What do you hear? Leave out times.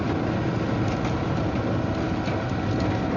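Tractor-driven FAE STCL/DT stone crusher working: the engine and the PTO-driven crushing rotor run steadily, with frequent sharp cracks and knocks as stones are struck and broken.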